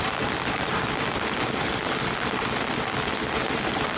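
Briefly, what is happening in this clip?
Steady rain falling, a constant hiss dotted with many small drop ticks.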